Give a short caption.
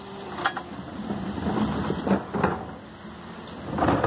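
Mercedes-Benz Econic refuse truck with a Geesink GPM III body at work: the engine and hydraulics run with a steady hum while the rear bin lift clanks and bins bang against the hopper.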